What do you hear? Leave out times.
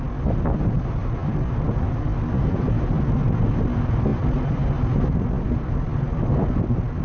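Steady low rumble of a ship under way at sea, its engine hum under rushing wind.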